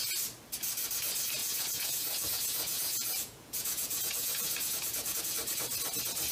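Wet sanding of dried touch-up paint on a freezer door with 2000-grit wet sandpaper held under a fingertip. It makes a faint, quick scratchy rubbing of short back-and-forth strokes that stops briefly twice.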